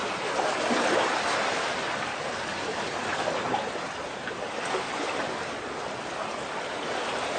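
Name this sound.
waves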